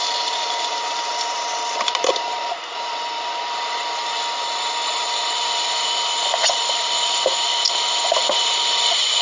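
Sweet chilli relish of apple, onion, chilli, sugar and vinegar simmering in a large stainless steel pot as it reduces toward a syrup: a soft steady hiss with scattered small pops from bubbles bursting.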